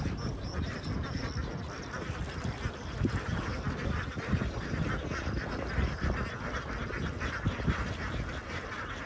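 A large flock of young domestic ducks quacking together, many voices overlapping into a dense, continuous chatter.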